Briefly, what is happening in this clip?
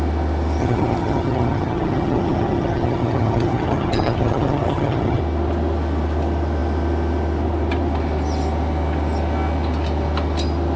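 Bobcat E26 mini excavator's diesel engine running steadily under load, heard from the cab, while the hydraulics work the boom and bucket to backfill a trench. Scattered clanks and knocks of the bucket and stones come through it.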